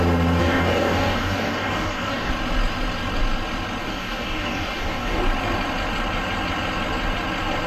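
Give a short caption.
Box ambulance driving slowly past close by.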